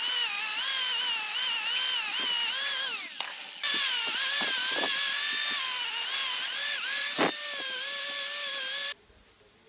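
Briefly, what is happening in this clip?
Angle grinder with a wire wheel brush running against a rusty bench-vise part, stripping off the rust; its motor whine wavers as the wheel is pressed onto the metal.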